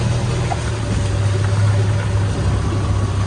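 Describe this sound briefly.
Gas golf cart engine running steadily as the cart drives.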